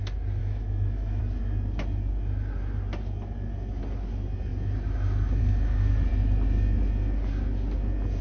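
Motor yacht's twin diesel engines running with a low, steady rumble that grows a little louder about five and a half seconds in, with a few faint clicks.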